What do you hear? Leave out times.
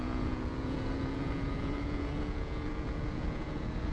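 Honda CB300R's single-cylinder engine pulling on the road.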